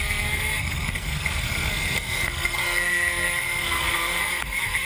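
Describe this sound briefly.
TM K9c 125 cc two-stroke shifter kart engine at racing speed, heard onboard. Its pitch climbs and drops several times as it pulls up through the gears and slows for corners.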